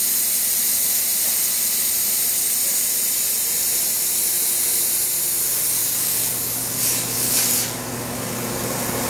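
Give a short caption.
Steady machine-shop background noise, a continuous hiss with a low hum.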